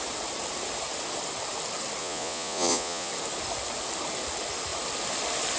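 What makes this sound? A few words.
creek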